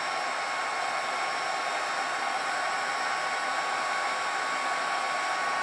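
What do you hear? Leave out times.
Handheld embossing heat gun running steadily as it blows hot air over a card to melt gold embossing powder.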